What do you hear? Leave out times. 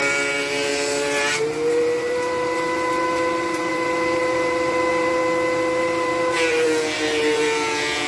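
Benchtop thickness planer running with a loud whine while planing a maple board in passes. While the board feeds through, a harsh cutting hiss joins the whine and the pitch sags slightly under the load.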